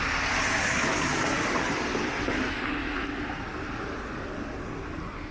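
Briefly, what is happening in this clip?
A car passing close by.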